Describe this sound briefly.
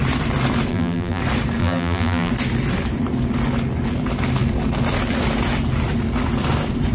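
Crinkling and tearing of the thin plastic wrapper on a takeout cutlery pack (napkin-rolled plastic fork and knife) as it is worked open by hand.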